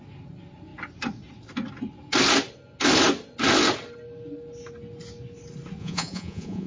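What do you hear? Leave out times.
Cordless impact wrench hammering on exhaust bolts in short bursts: two brief blips.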